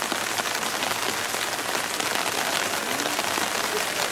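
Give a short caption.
Heavy rain falling steadily on wet pavement: an even, dense hiss of drops.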